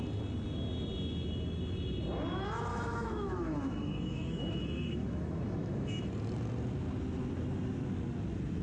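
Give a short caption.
Several motorcycle engines running and revving up and down over and over, with the noise of traffic throughout.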